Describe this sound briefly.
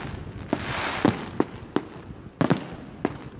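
Aerial firework shells bursting in a rapid, irregular string of sharp bangs, with crackling and hissing between them.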